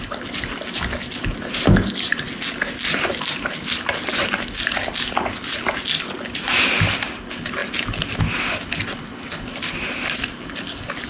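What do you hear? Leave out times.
An American Akita eating a cheeseburger off a plastic cutting board: irregular wet chewing, smacking and licking, with small knocks of its muzzle and the food against the board.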